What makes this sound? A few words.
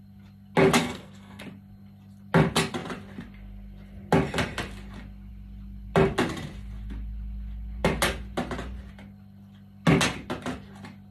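bottle flip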